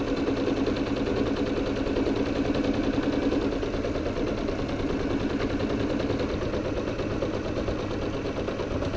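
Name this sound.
sewing machine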